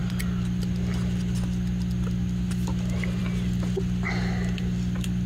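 Glue stick rubbed and tapped on paper, giving faint scraping and a few small clicks, over a steady low electrical hum.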